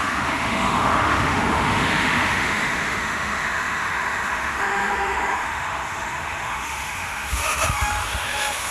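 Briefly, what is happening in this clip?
Mini RC speedboat's small electric motor whining at a high pitch.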